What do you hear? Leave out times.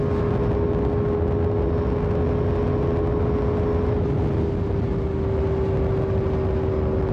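Motorcycle engine running at steady high revs on the move.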